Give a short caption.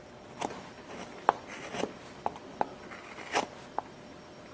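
A small carving gouge taking short cuts into the underside of a wooden hat brim: an irregular run of small snips, clicks and scrapes as chips come away.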